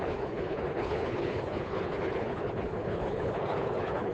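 Steady road and wind noise heard from inside a moving car: an even rush with no distinct events.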